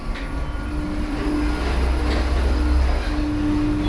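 OTIS Gen 2 lift car setting off and travelling: a low hum from the drive that swells about a second in and eases near the end, with a faint whine that comes and goes.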